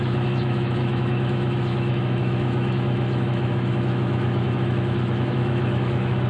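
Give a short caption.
Motorboat engine running steadily while the boat cruises, an even hum that holds one pitch.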